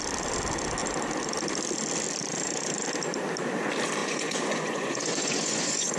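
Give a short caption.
A spinning reel being cranked and the rod handled while a hooked fish is played in, over a steady high hiss.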